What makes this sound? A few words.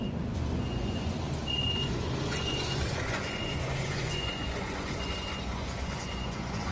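truck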